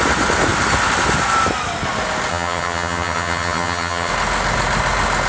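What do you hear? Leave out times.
1990 Caterpillar D6H LGP crawler dozer's turbocharged six-cylinder diesel running as the machine drives and turns.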